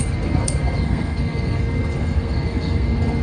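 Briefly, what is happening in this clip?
Footsteps on a boardwalk deck, with wind rumbling on the microphone and a faint steady hum.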